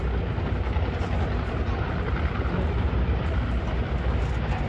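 Nitro Funny Car drag-racing engines running at the starting line, heard from the grandstands as a steady, loud, deep rumble.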